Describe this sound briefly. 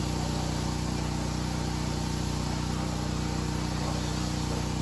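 Pressure washer running steadily, its motor humming under the hiss of water sprayed from an undercarriage-cleaner attachment against a mower deck and wet pavement.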